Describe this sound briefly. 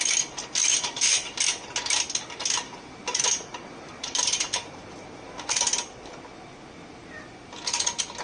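Socket ratchet wrench clicking in short bursts of rapid clicks as the exhaust bracket bolt is turned.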